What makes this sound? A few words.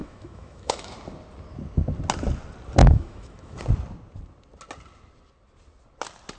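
badminton racket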